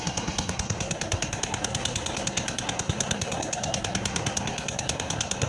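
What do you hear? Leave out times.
Ghazi 20 HP single-cylinder diesel engine running steadily under load with a rapid, even knocking beat as it drives an irrigation pump.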